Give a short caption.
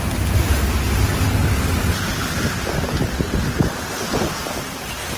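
Steady rush of wind and sea around a sailboat under way in about 20 knots of wind and rough seas, with a low rumble of wind on the microphone.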